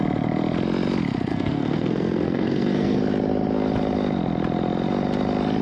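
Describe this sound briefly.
Gas chainsaw running at high revs while cutting through a palm trunk.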